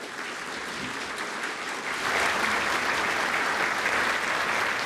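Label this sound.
applause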